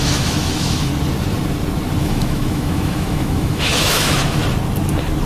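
Pot of water heating on a glass-top electric stove, giving a steady low rumble as it nears the boil, with two brief hissing swells, one just after the start and one past the middle.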